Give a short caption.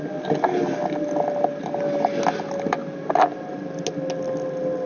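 Irregular small clicks and taps of the plastic shell and circuit-board parts of a Microsoft Wireless Mobile Mouse 3500 being handled and fitted back together, with a micro screwdriver working the parts.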